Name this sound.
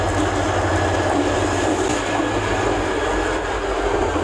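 train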